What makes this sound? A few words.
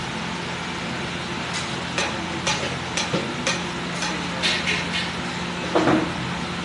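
spatula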